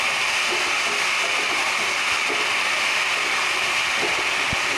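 Sliced bitter gourd and potato sizzling steadily in hot oil in a frying pan, a constant hiss.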